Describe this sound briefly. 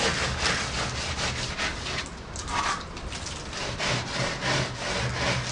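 Hand trowel scraping and rubbing wet stucco patching mix onto a ceiling in quick repeated strokes.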